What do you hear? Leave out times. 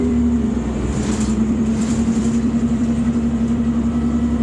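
Transit bus with a Cummins Westport ISC-280 engine and ZF Ecomat automatic transmission, pulling away and accelerating, heard from inside the cabin. A steady whine and low rumble.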